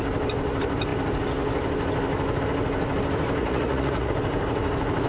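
Semi truck's diesel engine running steadily on the highway with road noise, heard from inside the cab: an even, unbroken hum.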